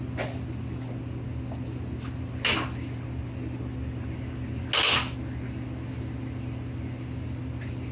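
A steady low hum, like a fan, with two sharp loud noises about two and a half and four and a half seconds in, the second the louder, and a few faint knocks between them.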